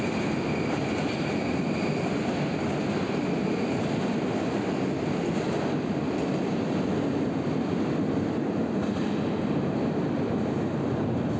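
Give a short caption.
Moscow Metro train pulling out of the station.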